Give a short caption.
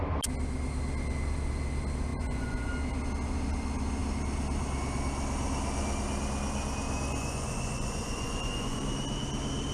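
Model train running along the layout track toward the microphone.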